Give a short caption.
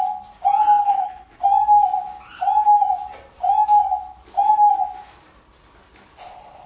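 Male diamond dove cooing.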